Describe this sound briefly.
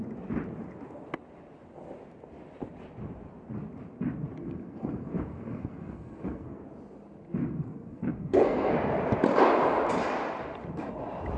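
Tennis rally in an indoor hall: sharp racket strikes on the ball and ball bounces ringing off the hall walls.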